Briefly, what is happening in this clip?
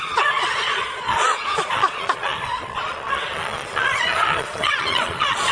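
People laughing and giggling.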